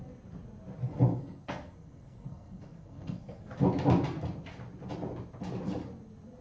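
Kittens playing, making a string of irregular knocks, bumps and rattles, loudest about a second in and again around four seconds in.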